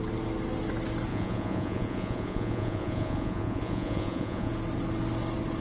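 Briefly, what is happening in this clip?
Steady machine hum: a low drone with several constant higher tones over it, unchanging throughout.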